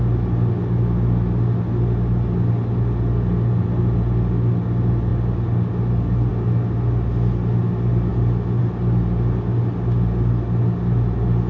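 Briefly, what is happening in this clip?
Domestic cat purring steadily close to the microphone as its belly is rubbed.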